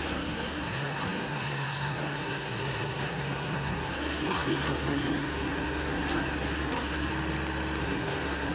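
SDLG mini excavator's diesel engine running steadily while it digs soil, with two sharp knocks: one about halfway through and one near the end.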